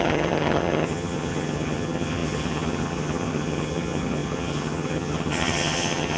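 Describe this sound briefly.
Helicopter rotor and turbine engines running loud with a steady low thrum while it comes in to land.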